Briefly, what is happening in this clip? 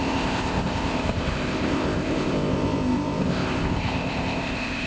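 125cc motorcycle engine running under way, over a steady rush of wind across the camera microphone and road noise.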